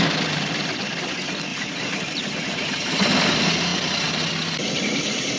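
Small van engine running steadily as the post van pulls away and drives off.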